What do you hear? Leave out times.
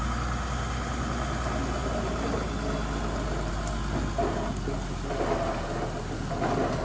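Heavy diesel engine of earthmoving machinery running.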